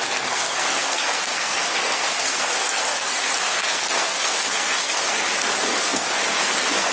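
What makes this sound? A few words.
rain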